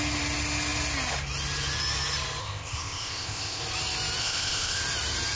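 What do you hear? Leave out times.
Electric motors of a Huina 1593 RC excavator whining as it moves its boom and bucket. The pitch wavers as the motors start and stop, with short breaks throughout.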